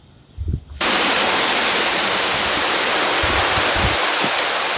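A loud, steady rushing hiss that starts abruptly about a second in, with a few soft low thumps.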